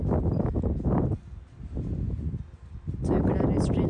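Wind blowing across the microphone in loud, uneven gusts, heavy in the low end, with indistinct voices mixed in.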